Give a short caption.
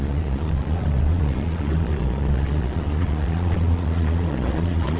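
Steady hall ambience of a near-empty airport terminal: a low rumble of air handling with handling noise from a handheld camera on the move. It starts after a moment of silence.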